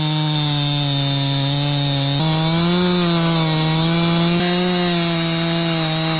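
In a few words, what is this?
chainsaw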